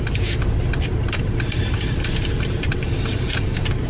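Steady low hum of a car idling, heard from inside the cabin, with scattered light clicks and taps.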